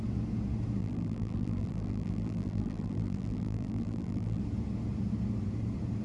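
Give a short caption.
Steady cabin rumble inside a Boeing 777-300ER on the ground, its GE90-115B engines at idle, with an unchanging low hum throughout.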